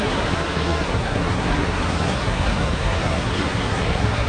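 Surf breaking on the beach with wind rumbling on the microphone: a steady noise with no distinct events.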